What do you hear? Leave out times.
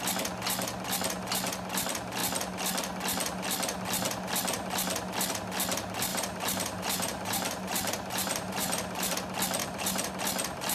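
FU-10 tubular rivet header running steadily.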